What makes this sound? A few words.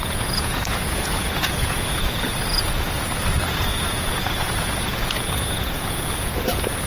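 rain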